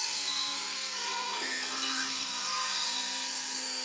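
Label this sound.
power tool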